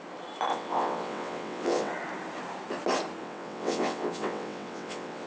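A steel spoon stirring stiff rice-flour dough in a stainless steel pot, knocking and scraping against the metal in irregular clinks. The two loudest clanks come at about one and a half and three seconds in.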